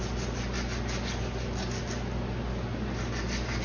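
Kitchen knife scraping and cutting a ripe mango by hand: a run of short, soft rasping strokes, several a second, over a steady low hum.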